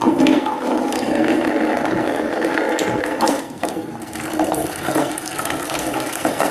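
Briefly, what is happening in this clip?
A stream of water from a hose splashes into a plastic bucket that already holds water.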